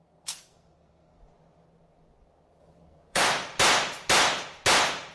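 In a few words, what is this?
rifle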